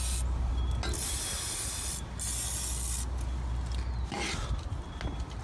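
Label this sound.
aerosol spray can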